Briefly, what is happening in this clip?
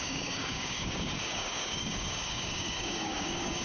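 XK X300 quadcopter's motors and propellers whining steadily in a hover on a depleted battery.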